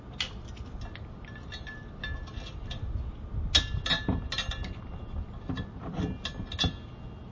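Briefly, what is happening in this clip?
Metal clicks and clinks from an Allen key turning bolts and a steel swivel arm TV mount being taken apart, with short metallic rings.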